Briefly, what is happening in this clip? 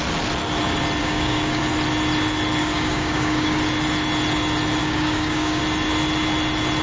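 Firefighting helicopter in flight, heard from inside its cabin: a loud, steady engine and rotor noise with a constant hum running under a wide rushing noise.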